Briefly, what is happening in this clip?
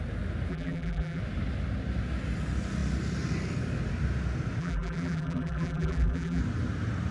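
Steady low rumble of city traffic.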